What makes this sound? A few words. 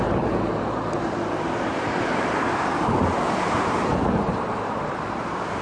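wind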